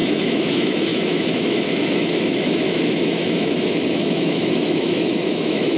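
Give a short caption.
Jakadofsky Pro 6000 model gas turbine of a large-scale RC Aérospatiale Gazelle helicopter running up on the ground, with the main rotor turning. It is a steady rushing hum under a high turbine whine.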